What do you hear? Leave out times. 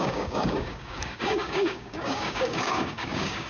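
Plastic ice scrapers scraping ice and snow off a frosted car windshield, in repeated, uneven strokes.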